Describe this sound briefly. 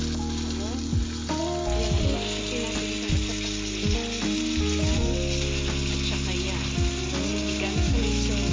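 Tuna steak sizzling steadily as it fries in butter sauce in a pan, with occasional short clicks of metal tongs against the pan.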